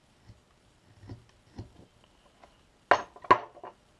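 A carving knife makes a few small, quiet cuts in wood. About three seconds in come two sharp clacks and a few lighter ticks, as the knife is set down on the wooden tabletop among the other carving tools.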